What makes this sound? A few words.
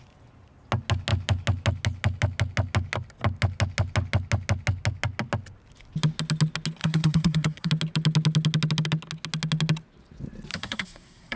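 chisel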